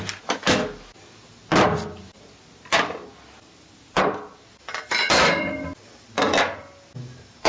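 A series of hard knocks and clinks of tableware, about one a second, each ringing briefly: plates and a glass set down on a wooden table.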